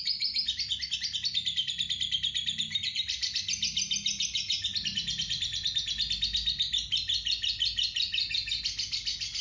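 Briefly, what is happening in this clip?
Caged lovebird giving its long ngekek: a fast, unbroken chattering trill, high-pitched.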